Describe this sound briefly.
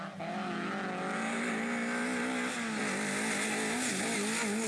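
Rally car engines revving hard in turn, their pitch swinging up and down with throttle and gear changes.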